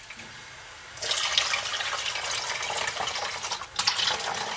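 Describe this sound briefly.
Hot water pouring from glass jars of packed tomatoes into an enamel pot: draining off the water that stood in the jars for six minutes, a preheating step in canning.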